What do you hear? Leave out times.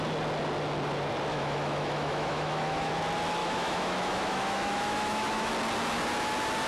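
Motorcycle engine on a track lap, nearly drowned by loud wind rush over the onboard camera's microphone. The revs fall as the bike slows through a bend.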